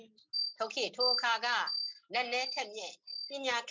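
A person speaking in Burmese in short phrases with brief pauses, over a thin, steady high-pitched tone that comes and goes in the background.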